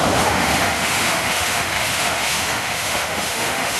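LNER Azuma high-speed train passing through the station at speed close by: a loud, steady rush of wheels on rail and air, starting suddenly at full strength.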